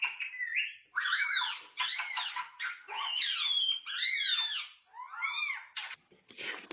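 Indian ringneck parakeet calling: a quick run of about half a dozen loud, high calls, each rising then falling in pitch, from about half a second in until near the end.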